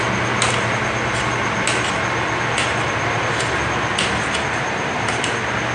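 A few short, irregular clicks from handling EVA foam as fingers pinch and press a contact-cemented seam closed, over a steady background hiss and low hum.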